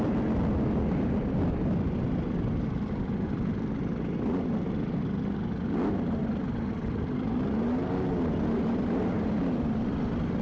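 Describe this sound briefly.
Motorcycle engine running under a steady rush of noise, its pitch rising several times as it accelerates through the gears, with a few short horn beeps.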